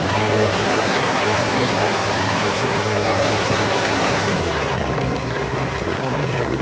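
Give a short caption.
HobbyKing Elite 5010 274kv brushless motor spinning an 18x4 carbon fibre propeller on a thrust stand, on an 8S battery.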